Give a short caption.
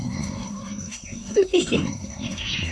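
Pigs grunting and squealing in bursts.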